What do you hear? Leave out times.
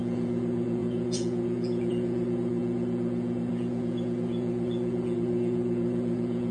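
Microwave oven running with a steady hum while heating a bowl of Vaseline.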